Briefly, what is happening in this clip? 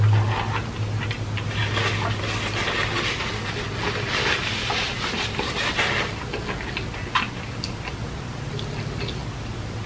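Close-up chewing and mouth sounds of a person eating sauce-coated fried chicken, with a few sharp clicks of a metal utensil.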